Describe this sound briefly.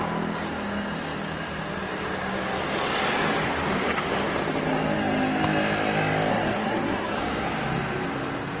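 Motor vehicle engines running, with the sound swelling and easing as vehicles pass.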